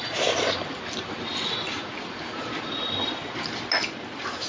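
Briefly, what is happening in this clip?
Bare fingers squeezing and mixing rice with a moist side dish on a plate, making small wet squelching and sticky sounds, along with chewing. A few sharper clicks stand out.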